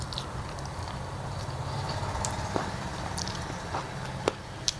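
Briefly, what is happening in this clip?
Close-miked chewing of a mouthful of rice and vegetables, with many small wet mouth clicks and smacks, over a steady low hum.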